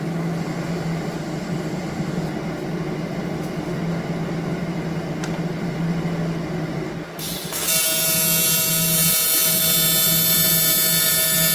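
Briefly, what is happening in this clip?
TIG welding arc from an Everlast Typhoon 230 buzzing steadily as a seam is welded.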